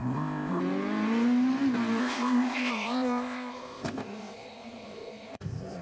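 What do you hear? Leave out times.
Small hatchback competition car engines revving hard and lifting off again and again through a slalom course.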